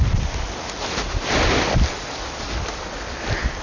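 Coir dust pouring out of an upended plastic sack onto a heap of rice husks, a soft rushing hiss loudest from about one to two seconds in, over low rumbles of wind on the microphone.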